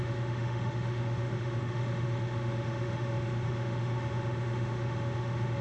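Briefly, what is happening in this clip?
Rooftop HVAC unit running steadily while its heat stage is being tested: an even low machine hum with a few constant higher tones over it.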